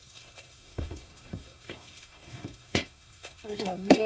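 Food frying faintly in a pan, with clicks and knocks from handling a mayonnaise jar and a plastic mixing bowl; the sharpest click comes about three seconds in. Near the end comes a held, hummed vocal note.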